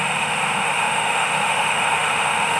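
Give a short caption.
Midland 77-285 CB radio's speaker putting out steady static hiss, with a low hum underneath, between transmissions on the channel.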